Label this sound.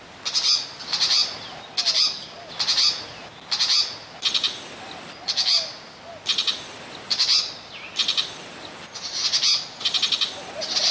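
shrike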